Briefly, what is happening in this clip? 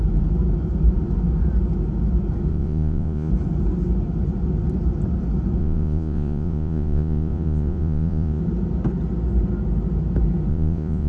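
Cabin noise inside an Airbus A320-family jet airliner taxiing: a steady low rumble from the jet engines at low taxi power.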